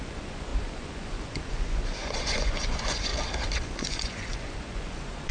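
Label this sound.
handling noise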